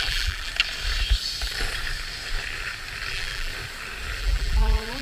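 Skis sliding and edging over groomed snow, a steady scraping hiss, with wind rumbling on the microphone.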